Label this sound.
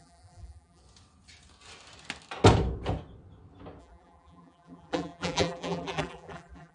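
bird peeping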